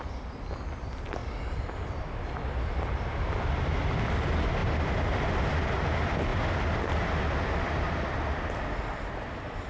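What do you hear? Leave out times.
Footsteps on a gravel path over a steady low rumble, with scattered sharp clicks.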